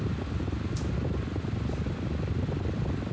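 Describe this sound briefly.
Steady low rushing noise, like a running fan.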